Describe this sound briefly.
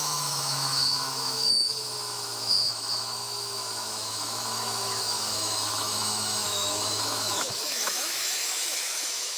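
Hilti angle grinder driving a diamond vacuum-brazed core bit, cutting dry into engineered stone; the motor's steady whine sags slightly in pitch under the load.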